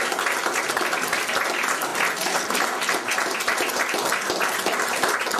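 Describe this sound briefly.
Audience applauding steadily, a dense run of many hands clapping at once.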